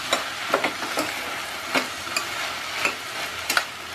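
Chopped mixed vegetables sizzling in oil in a stainless steel pressure cooker, sautéing over a medium flame, while a spatula stirs them. The spatula knocks and scrapes against the pot about seven times.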